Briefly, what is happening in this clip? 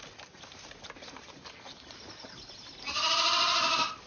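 Zwartbles lamb bleating.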